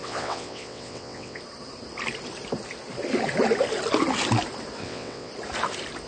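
Water splashing and dripping as a wet gill net is hauled out of flood water into a small boat. The splashing is heaviest for a second or so a little after the halfway point.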